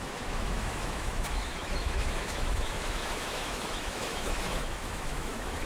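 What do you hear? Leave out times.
Sea surf washing over the rocks, with wind buffeting the microphone.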